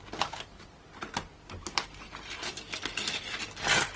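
Small plastic and metal clicks as a cash binder's zip pouch is handled, ending in a louder clatter of £1 coins tipped out and landing together near the end.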